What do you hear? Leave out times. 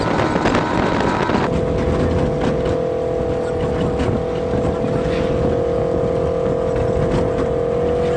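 Engine of a moving road vehicle heard from inside, over road and wind noise, with frequent knocks and rattles.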